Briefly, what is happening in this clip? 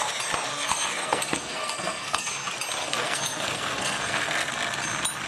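Battery-powered Plarail toy trains running on plastic track.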